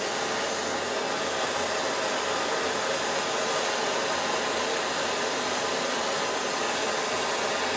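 Hand-held gas torch flame burning with a steady hiss as it heats a stainless steel to copper tube joint coated in black flux, bringing it up to temperature for silver brazing.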